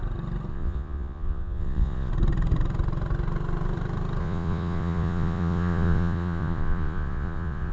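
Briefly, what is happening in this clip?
Go-kart engine running close to the onboard camera, its pitch rising and falling repeatedly as the kart accelerates and slows for corners.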